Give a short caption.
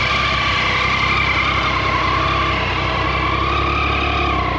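Triumph Tiger 800 XCA motorcycle's three-cylinder engine being started: two clicks and a brief thin high whine as the ignition comes on.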